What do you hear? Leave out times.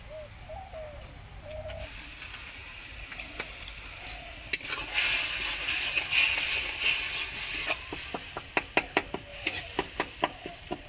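Onions and masala frying in hot oil in a steel kadai.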